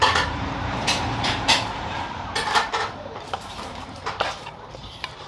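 Metal and wooden spoons knocking and scraping against a metal pot as thick mango conserve is stirred, with a series of sharp clinks. A low rumble lies underneath and fades away toward the end.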